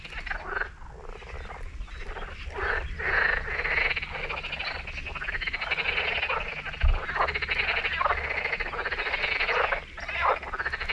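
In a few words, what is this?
frog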